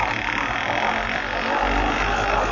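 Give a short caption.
HO scale model train coaches rolling past on the track, small wheels clicking and rattling over the rails with a light mechanical ratcheting.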